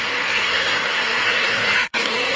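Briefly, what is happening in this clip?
Kubota B3030 compact tractor running with its front-mounted snowblower engaged and throwing snow: a loud, steady mechanical drone with a constant whine.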